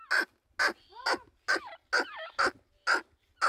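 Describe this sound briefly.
Grey francolin (teetar) calling: two high notes.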